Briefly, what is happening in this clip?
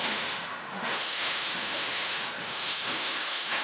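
Drywall pole sander with fine 120-grit sandpaper rasping back and forth over dried joint compound on the flat seams, in repeated strokes: the finish sanding of taped drywall.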